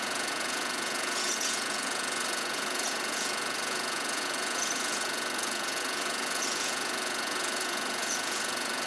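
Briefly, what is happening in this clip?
Film projector running.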